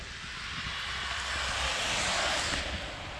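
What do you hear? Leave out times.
Wind rumbling on the microphone of a camera on a moving bicycle, while a car passes on the wet road alongside.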